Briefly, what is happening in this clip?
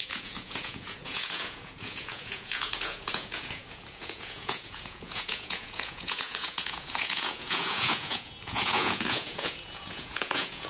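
Plastic packing tape and plastic wrapping being peeled and torn off a cardboard parcel, with irregular crinkling and crackling throughout.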